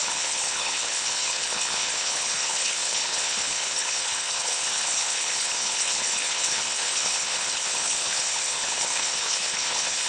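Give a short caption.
TOTAL TH115326 1500 W SDS-plus rotary hammer hammer-drilling a 24 mm bit into a stone block, running steadily under load.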